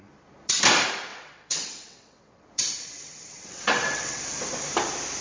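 Hand-operated pneumatic valve switching compressed air on a chocolate molding line's mould mechanism: three sharp clacks about a second apart, each followed by a fading rush of air. From about three and a half seconds in, a steady air hiss with two short clicks.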